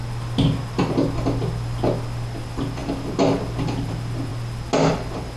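Scattered light clicks and knocks from handling a metal towel-bar bracket and a screwdriver against it, after its hidden set screw has been tightened. The loudest knock comes about four and a half seconds in, over a steady low hum.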